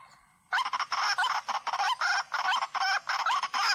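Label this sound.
waterhen call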